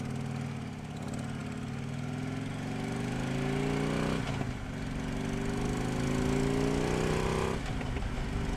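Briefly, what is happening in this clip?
Harley-Davidson motorcycle's V-twin engine accelerating through the gears, heard from a mic inside the rider's helmet.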